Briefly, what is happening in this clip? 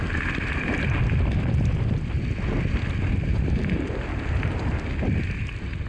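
Wind buffeting the microphone during a mountain-bike ride: a heavy low rumble.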